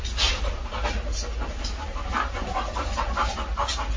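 Golden retriever panting faintly.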